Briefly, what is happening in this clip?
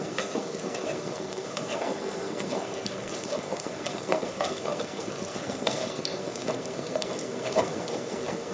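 Masoor dal fritters deep-frying in hot oil in a kadai: a steady crackling sizzle.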